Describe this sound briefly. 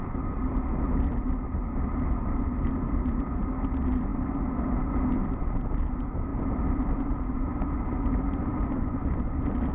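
Steady wind rush and road rumble on a bicycle-mounted camera's microphone during a fast road-bike descent, with tyre hum on the asphalt and occasional small clicks and rattles from bumps.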